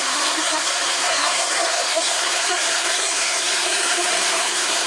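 Starter motor cranking a Subaru WRX STI's flat-four boxer engine with the spark plugs removed and fuel and spark disabled: a steady whine that rises briefly as it spins up, then runs even. With the plug holes open there is no compression, so it turns over without the usual puffing, as the flooded engine is cranked to push out water and circulate fresh oil.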